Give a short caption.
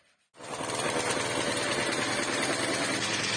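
Hand sanding of a car's painted body panel with a sanding block, the paper rubbing back and forth over the paint.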